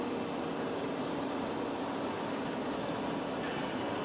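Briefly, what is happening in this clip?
Milling cutter of a TOS Varnsdorf WRD 180 H horizontal boring mill cutting a metal block: a steady machining noise with a low hum.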